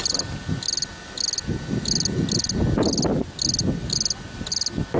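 A cricket chirping in an even rhythm, about two short high chirps a second, over an irregular low rumble that is loudest about three seconds in.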